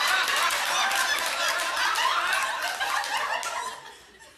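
A theatre audience laughing together, a dense wave of many voices that dies away about four seconds in.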